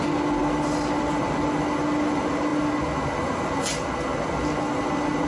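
A steady machine hum with a low droning tone that cuts out and comes back several times, and a few brief soft swishes.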